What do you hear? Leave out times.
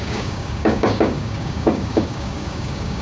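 Wooden spatula stirring and scraping a thick sauce in an aluminium wok.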